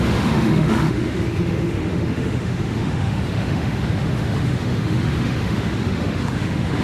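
Many motorcycle engines, mostly cruiser bikes, running together as a group rides slowly past: a steady, dense engine sound.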